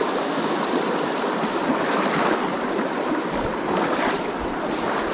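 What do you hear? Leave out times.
Fast, shallow mountain stream rushing over a cobbled riffle: a steady wash of water noise.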